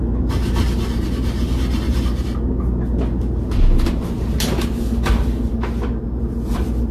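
Paper flour bag rustling and crinkling as it is handled and folded closed, with a few light knocks in the middle.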